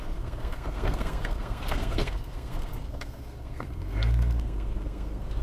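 A V10 Ford Econoline E350 van driving slowly over a rough sandy desert track: a steady low rumble from the engine and tyres, with scattered knocks and rattles from the body over the bumps. The rumble dips briefly, then swells louder a little past halfway.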